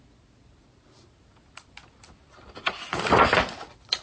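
Pages of a hardcover picture book being handled and turned: a few faint clicks, then a short rustle of paper about three seconds in.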